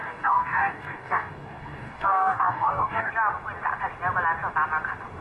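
Speech only: a voice giving instructions over the telephone, sounding thin and narrow as through a phone line.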